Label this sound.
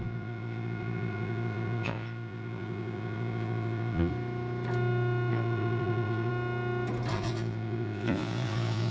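hydraulic press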